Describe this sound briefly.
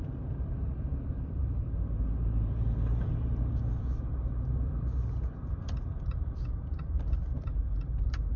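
Steady low rumble of a moving car's road and engine noise, heard from inside the vehicle, with scattered light clicks.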